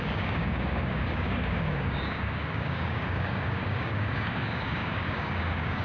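Steady outdoor background of distant road traffic, an even low rumble with a few faint high chirps now and then.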